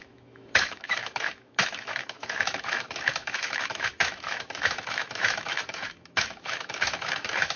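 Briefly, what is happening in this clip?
Ammunition belt-loading machine clicking and clacking rapidly as it works rifle cartridges into metal belt links.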